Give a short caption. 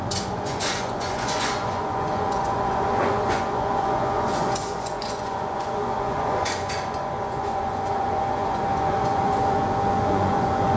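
Steady roar of a glassworks furnace and its blower, with a steady whine, under irregular sharp clicks and taps of steel glassblowing jacks working a hot crystal wine-glass stem as the blowpipe rolls on the chair arms.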